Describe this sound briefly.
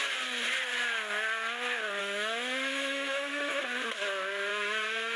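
Super 1600 rally cars' four-cylinder engines revving hard on a stage, the pitch repeatedly climbing and dropping through gearshifts and lifts for corners.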